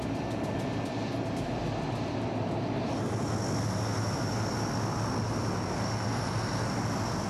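Aircraft engines running on an airstrip: a steady low drone. From about three seconds in, the high, steady turbine whine of a Hercules turboprop cargo plane's engines, its propellers turning as it taxis.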